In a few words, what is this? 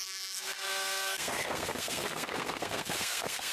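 wood planer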